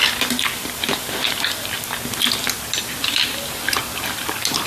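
People chewing mouthfuls of burger, close to the microphone: soft, irregular wet mouth clicks and small crunches.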